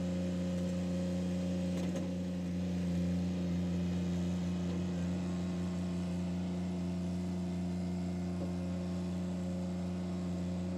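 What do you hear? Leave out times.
Ditch Witch SK600 mini skid steer's engine running steadily while the machine drives and works its loader bucket.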